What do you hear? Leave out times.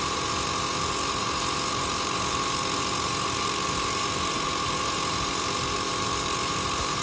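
Pertici Univer 330 double mitre saw's motors running steadily with no load, a constant whine over a hum.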